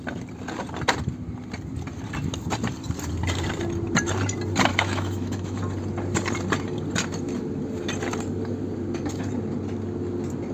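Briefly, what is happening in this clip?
An engine runs steadily under frequent sharp clicks and clatters.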